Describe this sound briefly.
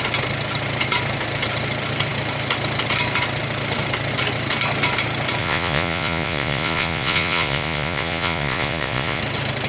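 1941 Farmall M tractor's four-cylinder engine running steadily, with scattered sharp ticks over its steady low sound.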